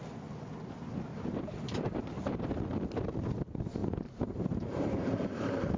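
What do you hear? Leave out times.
Motorboat under way: its engine runs steadily at speed.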